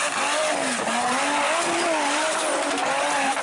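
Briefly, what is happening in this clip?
Off-road 4x4 engine revving hard, its pitch rising and falling over and over as the driver works the throttle, under a loud hiss.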